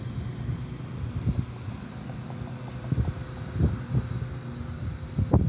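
Electric RC helicopter (Walkera V450D03) flying overhead with a steady low hum, while gusts of wind buffet the microphone in irregular low rumbles that are strongest near the end.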